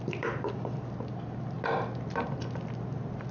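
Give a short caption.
A spoon scraping a wet ground-turkey meatloaf mixture out of a stainless steel bowl into a loaf dish: scattered scrapes and clicks of the spoon against the bowl.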